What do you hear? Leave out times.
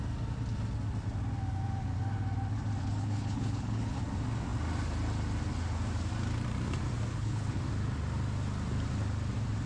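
ATV engine running steadily under way, a constant low hum.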